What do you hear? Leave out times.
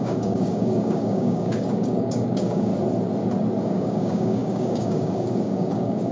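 A steady, low hum with no change in level.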